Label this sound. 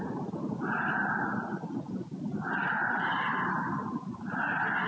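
breathing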